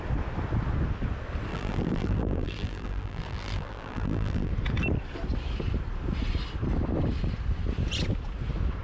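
Gusty wind buffeting the microphone, a loud low rumble that swells and dips, over the wash of sea water around the kayak. A few short knocks cut through it.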